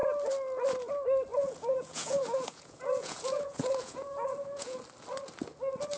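Beagles baying on a rabbit's scent: a string of short yelping bays, two or three a second, with longer held bays at the start and again past the middle. A burst of crackling from brush about one and a half seconds in.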